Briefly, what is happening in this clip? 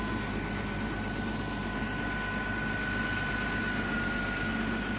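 Farm tractor's diesel engine running steadily, with a steady high whine over the rumble.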